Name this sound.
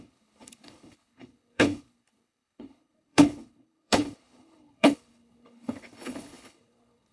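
bamboo chopping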